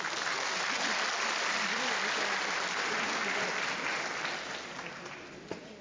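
An audience applauding in a hall: the clapping builds up just after the start, holds steady, and thins out over the last second or so.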